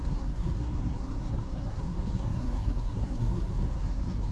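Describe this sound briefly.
Steady road noise from inside a car driving at highway speed on a wet road: an even low rumble of tyres and engine.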